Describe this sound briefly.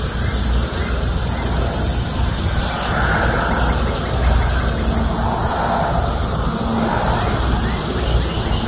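Steady high-pitched chorus of insects such as crickets, with faint soft rustles of hands working a soft plastic bait onto a hook.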